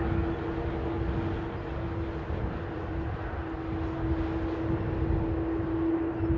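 Boeing 787-9 Dreamliner's turbofan engines running with a steady whine over a low rumble as the airliner rolls slowly along the runway at the start of its take-off, growing slightly louder.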